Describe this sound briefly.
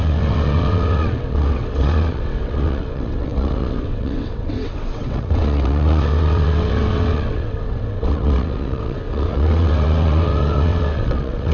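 Quad ATV's engine revving up and down as it is ridden hard along a bumpy dirt trail, its pitch rising and falling over and over with the throttle.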